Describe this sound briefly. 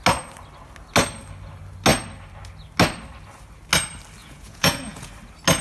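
Axe blows driving a felling wedge into the back cut of a spruce.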